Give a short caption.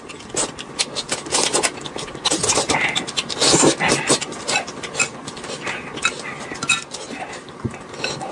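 Close-up eating sounds: noodles slurped and food chewed, with chopsticks clicking against bowls, in many short irregular sounds.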